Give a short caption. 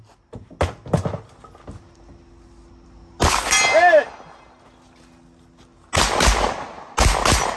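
A string of gunshots from a shooter working through a 3-gun stage.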